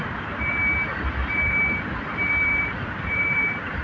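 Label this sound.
reversing alarm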